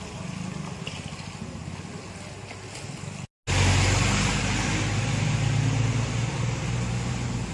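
Motorcycle and scooter engines running as the bikes ride through floodwater, with the swish of water stirred up around them. The sound drops out for an instant a little over two and a half seconds in, then comes back louder.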